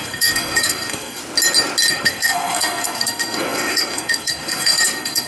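Small bell on a beagle's collar jingling in short, irregular shakes as the dog trots.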